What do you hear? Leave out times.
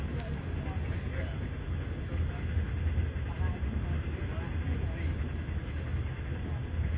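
Passenger train running, heard from inside the carriage as a steady low rumble through a phone's microphone.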